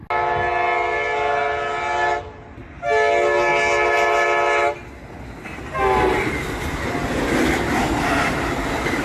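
Passenger train horn sounding two long blasts, each a steady multi-note chord about two seconds long with a short gap between them. Then an Amtrak Pacific Surfliner passenger train passes close by with the rumble and clatter of its wheels on the rails, opening with a brief tone that slides down in pitch.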